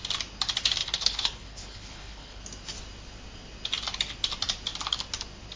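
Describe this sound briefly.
Typing on a computer keyboard in bursts.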